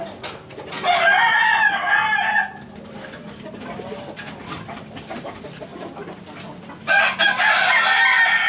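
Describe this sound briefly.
Roosters crowing.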